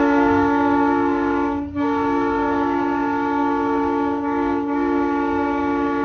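Trolley snow sweeper's horn sounded by a pull cord, held in one long steady blast of several tones at once, briefly broken about one and a half seconds in and dipping twice more around four and a half seconds in.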